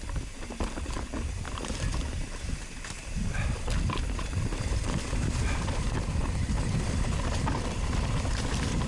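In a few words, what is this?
mountain bike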